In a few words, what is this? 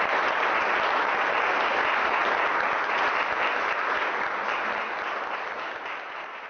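applause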